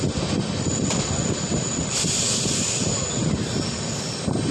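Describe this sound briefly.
Passenger train running slowly, heard from on board.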